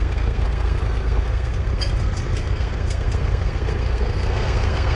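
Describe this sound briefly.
1963 McCormick IH B414's 2.5-litre four-cylinder diesel engine running steadily.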